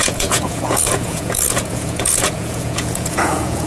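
Sharp metallic clicks and short scraping rasps of hand tools and hardware as an LED streetlight fixture is tightened down on its pole arm. Two clicks come first, then three quick rasps about two-thirds of a second apart.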